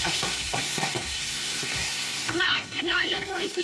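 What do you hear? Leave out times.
Vegetables and tomato paste sizzling in a stainless steel sauté pan as a wooden spatula stirs and scrapes.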